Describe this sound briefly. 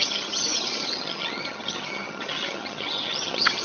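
A chorus of small birds chirping, many short overlapping calls, over a steady background hiss with a faint steady high tone beneath.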